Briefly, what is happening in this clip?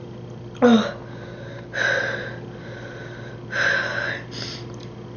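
A boy breathing hard through his mouth.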